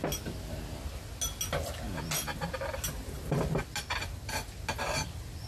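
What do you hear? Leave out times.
Spoons and chopsticks clinking and scraping against ceramic bowls and a plate of rice while people eat, with a handful of sharp clinks scattered through.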